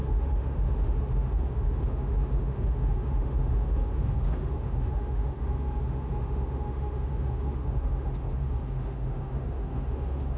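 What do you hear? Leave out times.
A Trabant 601's air-cooled two-cylinder two-stroke engine running while the car drives, heard from inside the cabin with road noise.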